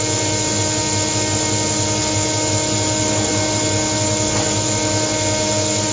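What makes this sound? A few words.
jointer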